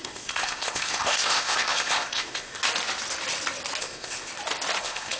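Nine-week-old West Highland White Terrier puppies scrambling on newspaper inside a wire pen: a quick run of scratchy clicks and crinkles starting about half a second in and lasting a couple of seconds, then a few scattered single clicks.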